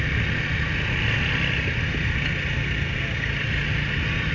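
Honda ATV engine running steadily while riding, with a steady hiss over it.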